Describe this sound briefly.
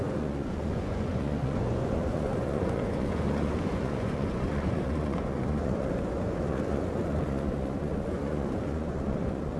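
Longboard wheels rolling fast on asphalt, a steady rumble mixed with rushing wind from a downhill run at speed.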